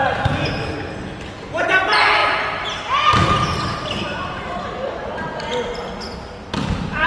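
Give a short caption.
Volleyball rally in a large indoor hall: the ball is struck again and again with sharp slaps, while players shout calls to each other between the hits.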